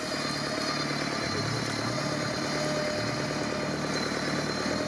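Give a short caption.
Modified off-road buggy working through deep mud: its engine runs under load, changing pitch in steps, with a steady high whine over it.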